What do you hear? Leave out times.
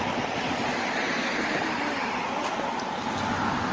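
Street ambience: a steady rush of wind and road traffic.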